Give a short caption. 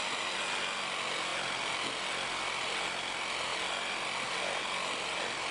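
Corded electric reciprocating handsaw running and cutting through a tree branch.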